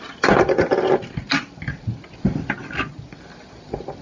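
Small plastic toy pieces knocking and clicking on a table as they are handled and set aside. A clatter comes about half a second in, a sharp click at about a second and a half, then softer taps and rustles.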